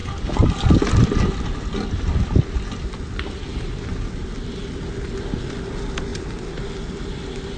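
Bicycle rolling over a dirt barn floor, with low wind rumble on the handlebar-mounted microphone and a steady hum. Between about a half and two and a half seconds in, a cluster of loud knocks and rattles sounds as the bike jolts over the ground.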